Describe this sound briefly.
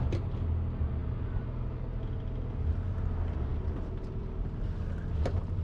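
Sailboat's engine running steadily under way, a low constant hum under wind and water noise.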